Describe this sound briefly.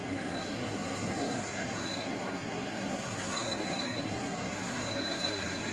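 Silage baler and bale wrapper running steadily: a continuous mechanical rumble with a steady hum while a round bale of chopped fodder is turned and wrapped in plastic film.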